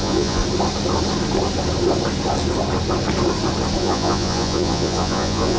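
Aquarium background: a steady low hum under a dense, irregular bubbling and gurgling of water, typical of tank aeration or a filter.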